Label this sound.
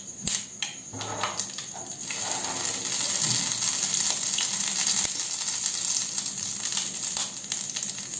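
frying oil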